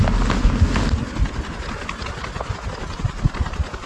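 Wind rumbling on the microphone with irregular soft knocks and footsteps as a camera is carried along an asphalt path; no motor running.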